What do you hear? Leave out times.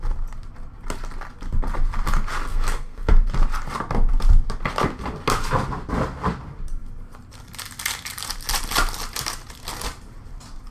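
Hockey trading card packs and their retail box being torn open by hand.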